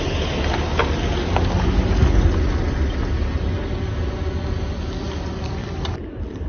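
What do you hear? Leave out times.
Outdoor background noise.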